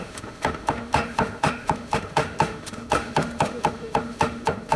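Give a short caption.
Cleaver chopping peeled garlic cloves on a thick round wooden chopping block.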